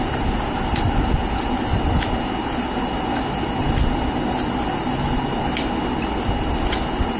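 Fingers mixing and squishing rice with chicken curry on a plate, with a few scattered small clicks. A steady background hiss and a faint high whine run underneath.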